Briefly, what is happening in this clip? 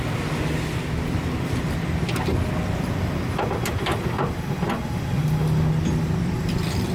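Steady low hum of an idling engine.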